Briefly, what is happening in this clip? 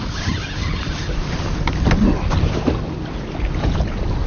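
Wind rumbling on the microphone over lake water, with a few short sharp splashes and knocks as a hooked largemouth bass thrashes at the surface beside the boat.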